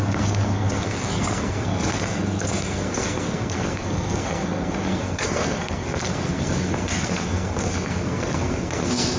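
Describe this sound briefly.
Footsteps on pavement as someone walks.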